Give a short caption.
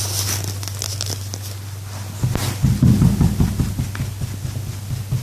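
An English bulldog's ear being rubbed and squeezed, with faint rustling of fur.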